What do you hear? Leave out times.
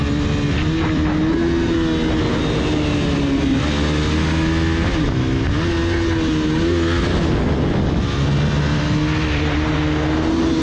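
Motorcycle engine running while under way, its pitch rising and falling smoothly with the throttle.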